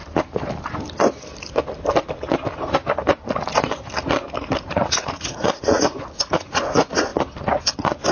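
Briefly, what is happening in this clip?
Close-miked slurping and chewing of saucy snail rice noodles (luosifen): a dense, irregular run of wet sucking smacks and mouth clicks.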